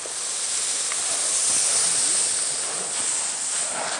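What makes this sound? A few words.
wind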